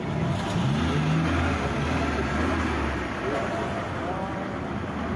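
A car engine's low hum under general street noise, fading out about three seconds in, with people talking faintly in the background.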